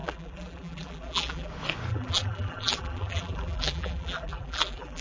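Raw cucumber being bitten and chewed: a string of crisp crunches and crackles, about a dozen, with a low rumble of chewing underneath.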